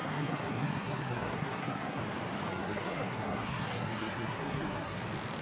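Strong wind of a snowstorm blowing steadily around the eagle nest, an even rushing noise.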